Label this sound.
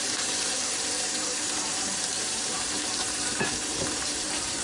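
frying pan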